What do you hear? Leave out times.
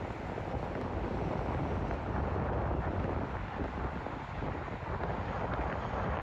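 ATR 72-600 twin turboprop airliner on final approach, its engines and propellers sounding under heavy wind buffeting on the microphone.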